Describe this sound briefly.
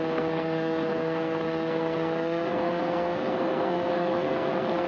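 Kitfox light aircraft's engine and propeller running with a steady drone, heard inside the cockpit.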